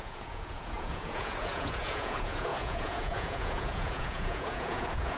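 Sea water rushing and washing past a sailboat under way on the open ocean, with wind rumbling on the microphone; it swells slightly about one and a half seconds in.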